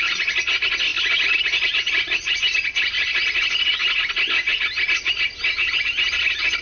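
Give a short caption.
A bird-lure recording played through a small speaker: a loud, dense, continuous chorus of high chirping calls.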